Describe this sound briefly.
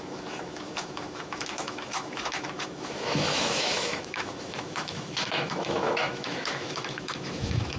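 Light, irregular metallic clicks and taps of small steel nuts and washers as loosened cylinder-head nuts are spun off their studs by hand on a 50cc scooter engine.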